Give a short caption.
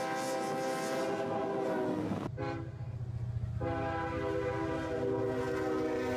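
Union Pacific diesel freight locomotives passing with engine rumble, their multi-chime air horns sounding in long chords.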